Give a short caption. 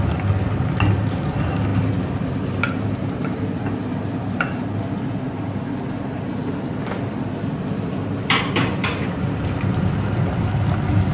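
Wooden spatula stirring sliced onions in hot palm oil in an enamelled cast-iron pot.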